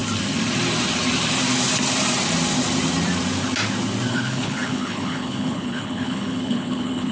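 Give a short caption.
Ground meat with onion, peppers and garlic sizzling in a frying pan over a steady hum.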